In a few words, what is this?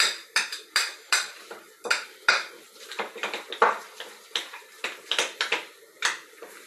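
spoon and bowl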